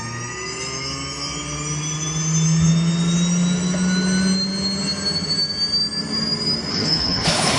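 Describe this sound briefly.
Helicopter turbine engine spooling up: a whine climbs steadily in pitch over a rising hum.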